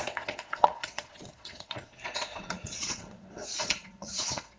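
A utensil stirring flour and baking powder into melted chocolate in a mixing bowl, working out the lumps, with quick irregular clicks and scrapes against the bowl.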